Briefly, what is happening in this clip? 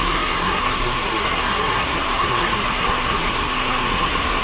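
Steady in-flight cabin noise of a small aircraft: a constant drone of engine and airflow.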